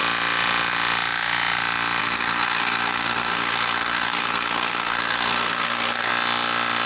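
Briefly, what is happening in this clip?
Milwaukee M18 Fuel compact half-inch impact wrench hammering steadily under load as it drives a long lag screw into a wooden log. Its rhythm stays even and unchanging throughout, the anvil barely skipping its impacts.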